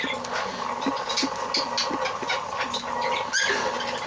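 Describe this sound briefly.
Baby cockatiel pecking and nibbling at food, a quick irregular run of small beak clicks and scratches.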